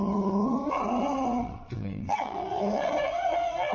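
A small dog making long, wavering whining vocalizations: two drawn-out stretches with a short break about two seconds in.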